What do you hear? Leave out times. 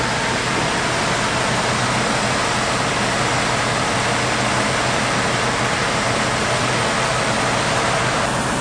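Fire engine's deck gun putting a heavy water stream onto a fire: a steady rushing hiss over the low hum of the engine driving its pump.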